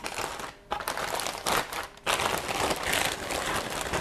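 Clear plastic bag of cardboard jigsaw pieces being handled and pulled about, a continuous crackly plastic rustle with a brief break about two seconds in.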